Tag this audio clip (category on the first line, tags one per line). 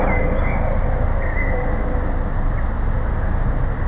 Soundscapes > Nature
nature
raspberry-pi
soundscape